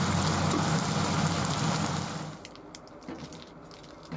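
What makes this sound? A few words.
frying pan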